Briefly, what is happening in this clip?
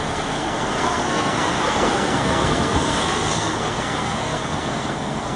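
Bay waves washing against the rocks at the foot of a seawall, with wind buffeting the microphone.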